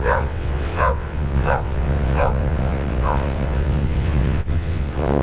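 A dog barking, about six barks in the first three and a half seconds, growing fainter and further apart, over a steady low rumble of wind and bicycle tyres on gravel.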